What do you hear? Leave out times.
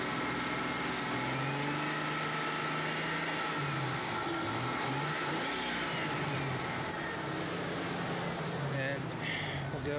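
A car engine idling.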